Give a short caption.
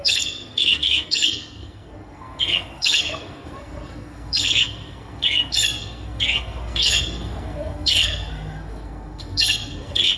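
Budgerigars chirping.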